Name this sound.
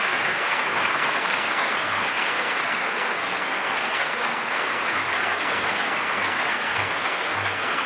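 audience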